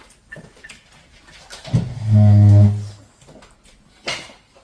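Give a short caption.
Family dinner-table sounds.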